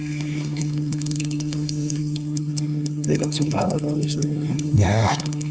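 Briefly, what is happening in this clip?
A boat motor running steadily, a constant hum, while a fish is played off the boat.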